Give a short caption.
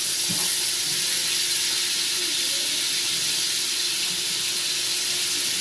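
Shrimp sizzling in a hot pan.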